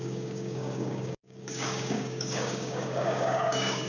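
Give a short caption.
Wet vegetable curry sizzling in a steel kadai as a spatula stirs it.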